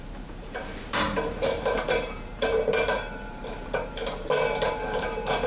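Drum kit hardware and cymbals being set up: scattered, irregular light metallic taps and clinks, each louder one followed by a brief ringing. The loudest strike comes a little before the end.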